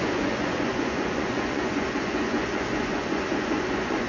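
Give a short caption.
Steady drone of a running machine motor, with a fast, even flutter low in pitch and no change in level throughout.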